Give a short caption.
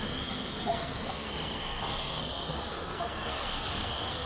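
A steam-hauled train rolling past close by, a steady rushing noise of wheels and steam that slowly fades as it draws away.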